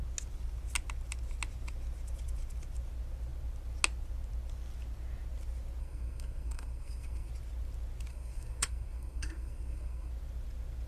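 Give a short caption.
Scattered small, sharp clicks and ticks of a precision screwdriver driving the tiny screws of the display-connector bracket inside an iPhone 11, over a steady low hum.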